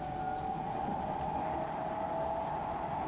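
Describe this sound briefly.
Two Singapore MRT trains, a C151C and a C151A, heard together from inside their carriages while running.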